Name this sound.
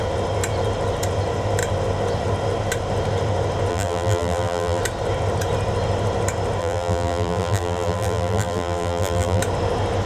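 diesel locomotive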